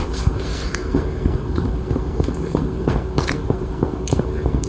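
A person chewing a snack stick close to the microphone with her mouth closed: faint, irregular small crunches and mouth clicks.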